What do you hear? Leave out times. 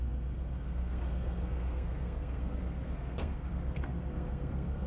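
Bobcat S185 skid steer's diesel engine running steadily.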